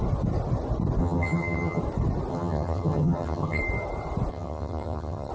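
Wind buffeting the microphone and irregular thuds of footsteps on a dirt track, with two short, clear high ringing notes about two seconds apart.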